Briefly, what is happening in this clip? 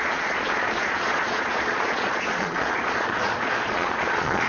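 Audience applauding.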